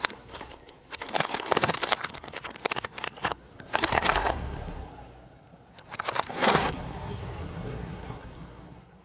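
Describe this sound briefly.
Car tyre rolling onto a plastic toy racing car on gravel, the plastic cracking and crunching in repeated bursts along with crunching gravel, over the low running of the car's engine.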